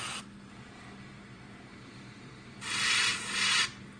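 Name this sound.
airbrush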